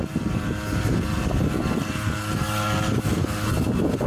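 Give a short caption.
Motorized knapsack crop sprayer running steadily while its lance puts out a fine mist.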